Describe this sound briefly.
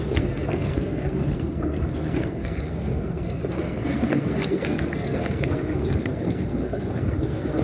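Steady low rumble of water, with a few faint clicks scattered through.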